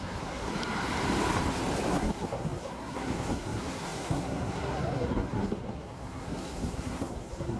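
Kintetsu electric train running through the station at speed without stopping, a rush of wheels on rail and moving air that builds to its loudest about two seconds in. It then holds as a steady rumble while the cars go by.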